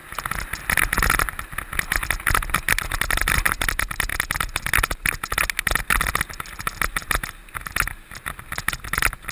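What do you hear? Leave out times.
Mountain bike ridden over rough ground: a dense, irregular clatter of knocks and rattles from the tyres and bike, louder in stretches.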